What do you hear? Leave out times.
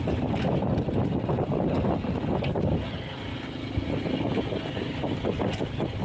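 A vehicle's engine running under way.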